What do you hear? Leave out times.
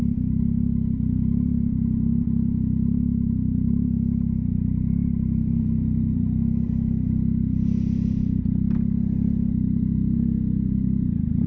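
Yamaha XSR900's three-cylinder engine breathing through a Kelpi Custom Moto shorty exhaust, running loud and steady at cruising speed.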